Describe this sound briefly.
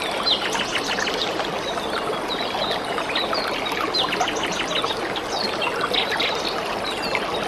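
Small waterfall and stream: water running and trickling steadily over rocks, with many small splashes.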